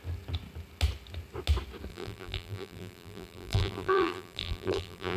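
Crinkly plastic wrapper of an L.O.L. Surprise ball crackling and clicking as fingers grip and pick at it: irregular sharp clicks, the loudest about three and a half seconds in.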